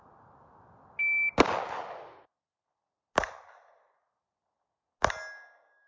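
A shot timer's high start beep, then four 9mm shots from a Glock 34 MOS Gen5 pistol, fired one at a time a second or two apart. The last two shots are each followed by a short ringing tone.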